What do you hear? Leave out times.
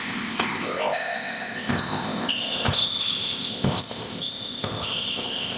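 Basketball dribbling on a gym court amid many short high sneaker squeaks and players calling out, echoing in a large hall. A steady low hum runs underneath.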